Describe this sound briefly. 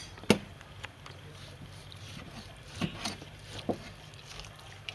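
Steel meat cleaver slicing through a raw pork joint and knocking on a wooden chopping board.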